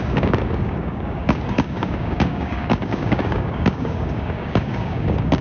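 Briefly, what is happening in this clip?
Aerial firework shells bursting in a continuous barrage.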